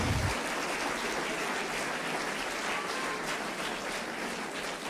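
Applause from a large audience: many people clapping in a steady, dense round that eases slightly near the end.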